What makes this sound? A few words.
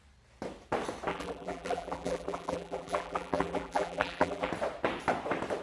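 battle ropes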